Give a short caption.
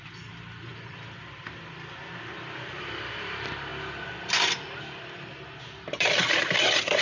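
A metal spoon stirring and scraping around a stainless-steel bowl of dark liquid marinade, a dense run of quick clinks and scrapes.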